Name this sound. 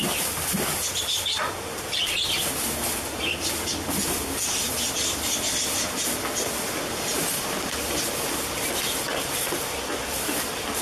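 hay rustling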